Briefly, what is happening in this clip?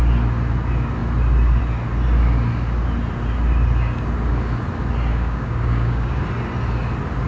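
Automatic tunnel car wash machinery running, with hanging cloth curtains and brushes scrubbing a foamed car, heard from behind glass.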